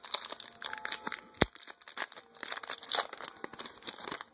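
Foil wrapper of a Pokémon TCG booster pack crinkling and crackling in irregular bursts as it is handled, with one sharp click about 1.5 s in.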